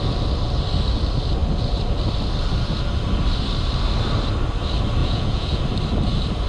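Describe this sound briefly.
Wind rumbling on the microphone of a bicycle-mounted camera, with road noise from a road bike riding along. There is a steady low rumble throughout, and a higher hiss comes and goes.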